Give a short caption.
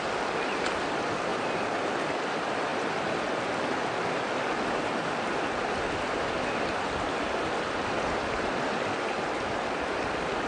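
Mountain river rushing steadily over a shallow rocky riffle.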